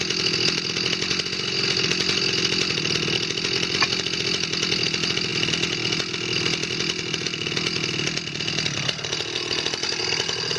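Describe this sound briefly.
Two-stroke chainsaw running steadily.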